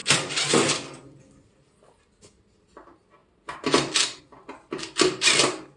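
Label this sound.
impact driver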